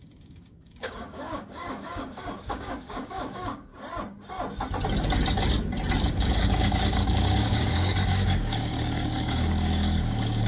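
Massey Ferguson GC1723's three-cylinder diesel engine cold-started after pulsed glow plugs: the starter cranks it in uneven strokes for about three and a half seconds, then it catches about four and a half seconds in and runs steadily.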